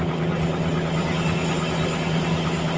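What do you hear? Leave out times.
Large vertical band sawmill running: a steady low hum with a rough, rattling noise above it, unchanged throughout.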